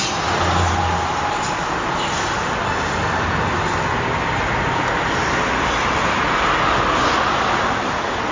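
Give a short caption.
Bogestra metre-gauge electric tram running on its track.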